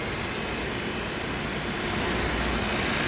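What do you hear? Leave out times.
Viet wide-belt planer-sander running steadily, its motors and conveyor making a loud, even machine noise.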